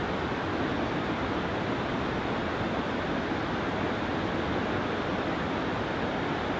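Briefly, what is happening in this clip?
Waterfall in heavy spring flow: a steady, even rush of falling water that does not change.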